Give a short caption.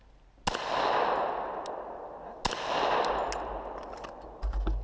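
Semi-automatic .22 rifle fire from a Smith & Wesson M&P 15-22.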